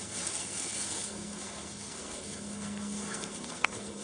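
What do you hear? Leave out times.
Several dogs moving about on a dry dirt trail.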